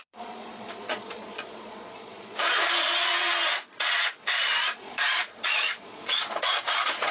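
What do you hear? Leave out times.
Milwaukee portable band saw cutting steel square tubing: the motor and blade run through the metal in a string of loud stretches with short breaks between them.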